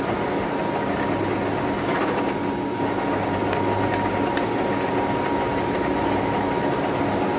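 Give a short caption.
Metal lathe running steadily with a steady hum and whine while a tap clamped as a single-point tool cuts an M20x2.5 thread in a metal bar.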